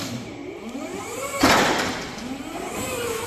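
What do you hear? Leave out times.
Electric drive motors of a Genie GS-1930 scissor lift whining as it drives slowly off a trailer, the pitch rising and falling with its speed.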